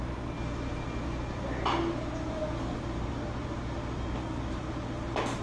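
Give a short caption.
Chef's knife chopping vegetables on a cutting board.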